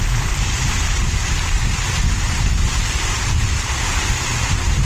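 Wind buffeting the camera microphone: a steady, uneven low rumble under a broad hiss.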